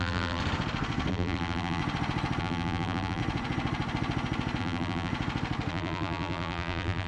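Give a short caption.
Motor Sich walk-behind tractor's engine running steadily as it pulls its narrow rotary tiller through the soil between blueberry rows.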